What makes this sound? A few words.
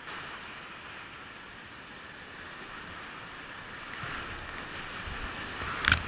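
river rapids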